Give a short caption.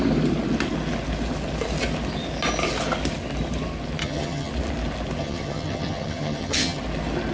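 Clay pot of tender jackfruit with water and coconut oil cooking over a wood-fire stove: a steady sizzling, bubbling hiss with a few sharp clicks.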